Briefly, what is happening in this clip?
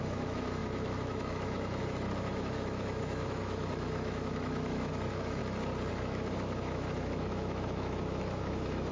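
Honda-clone 212cc single-cylinder engine driving a mini tunnel-hull boat's surface drive, running steadily under load against a fast river current, with water rushing along the hull.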